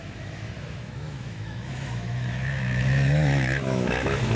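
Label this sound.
dirt bike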